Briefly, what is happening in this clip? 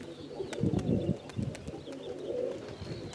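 Domestic pigeons cooing, low repeated coos throughout, with scattered clicks and knocks.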